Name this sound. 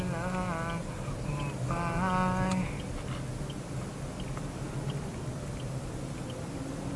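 car interior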